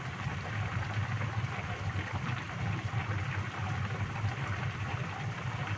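Chicken-feet soup simmering in a wok, an even fine crackle of bubbling, with a low steady hum underneath.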